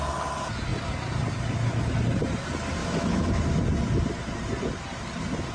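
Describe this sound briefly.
Outrigger boat's engine running steadily.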